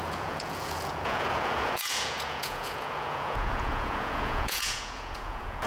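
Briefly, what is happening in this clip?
Stoeger S4000-E break-barrel .22 pellet rifle firing.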